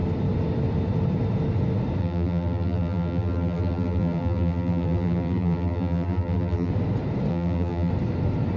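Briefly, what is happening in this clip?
Jet airliner cabin noise on final approach, heard from a window seat over the wing.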